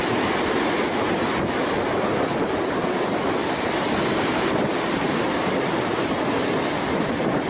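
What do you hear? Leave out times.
Ocean surf with wind blowing on the microphone: a loud, steady rushing roar that hardly rises or falls.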